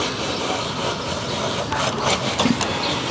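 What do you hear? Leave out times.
A putty knife blade scraping faintly along a wooden door jamb, lifting off primer.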